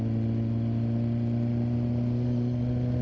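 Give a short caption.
Kawasaki Z900's inline-four engine running under steady throttle while riding, its note rising slowly.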